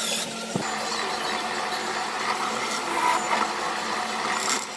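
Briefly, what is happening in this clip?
A cordless drill driving a screw into a wooden frame, with a few sharp knocks.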